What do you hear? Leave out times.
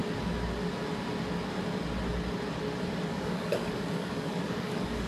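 Continuous electromagnetic induction foil-sealing machine running: a steady hum of its cooling fan and conveyor.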